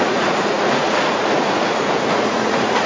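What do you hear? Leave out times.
R68A subway train pulling out of the station and running past on the platform track: loud, steady wheel-on-rail noise with a few sharp clacks from the wheels crossing rail joints.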